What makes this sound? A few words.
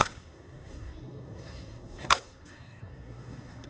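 cricket bat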